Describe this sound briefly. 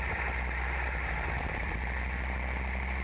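Go-kart engine running steadily at racing speed, heard from a camera mounted on the kart.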